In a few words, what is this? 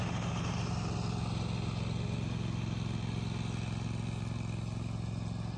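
lawn mower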